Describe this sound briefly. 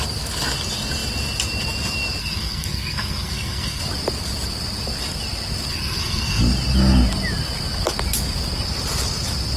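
Steady high insect drone with a few faint bird chirps.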